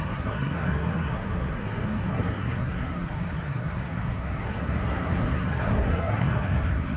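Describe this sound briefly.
Engines of a large jet airliner running steadily: a low rumble with faint steady whining tones above it.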